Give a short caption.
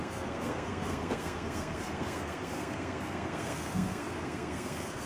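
Pencil scratching across drawing paper in short sketching strokes.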